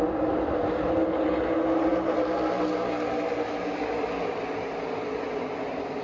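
The V8 engines of a pack of NASCAR Xfinity Series stock cars droning together as the field passes down the front stretch at reduced pace under a caution. The drone holds a steady pitch and eases slowly in loudness toward the end.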